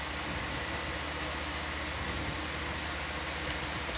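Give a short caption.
Steady background hiss with a low electrical hum and a faint thin high tone: the equipment and room noise of an ROV control room's audio feed.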